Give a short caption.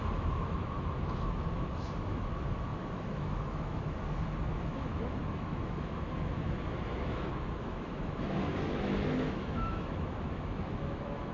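City street ambience.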